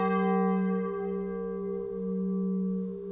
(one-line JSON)
{"title": "Gallardon, France - Gallardon bell", "date": "2010-04-08 12:01:00", "description": "The bell of the magnificent Gallardon church.", "latitude": "48.53", "longitude": "1.69", "timezone": "Europe/Paris"}